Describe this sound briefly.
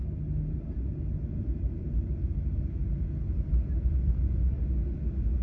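Inside the cabin of a Boeing 737-800 rolling out on the runway after landing.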